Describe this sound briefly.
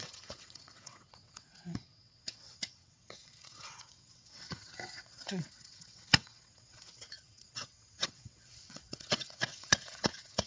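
Gravelly soil and loose shale flakes being scraped and dug by hand with a wooden stick, crunching and scratching with many sharp, irregular clicks of small stones knocking together.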